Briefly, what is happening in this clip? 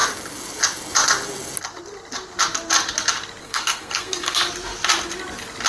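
A plastic Rubik's cube being turned quickly by hand.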